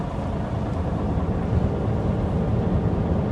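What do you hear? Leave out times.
Kia Parkway coach's 410 hp diesel engine idling steadily.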